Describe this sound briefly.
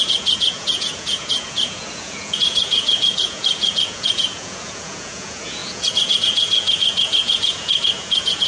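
Collared kingfisher calling.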